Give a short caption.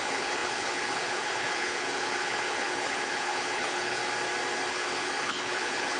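Powered tube bender's motor running steadily with a whine of a few fixed tones while it bends an unannealed 6061-T6511 aluminum tube.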